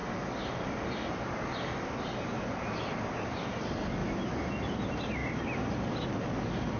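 Low, steady rumble of an FS class 245 diesel shunting locomotive, growing a little louder about halfway through. Over it a bird chirps again and again, roughly every half second.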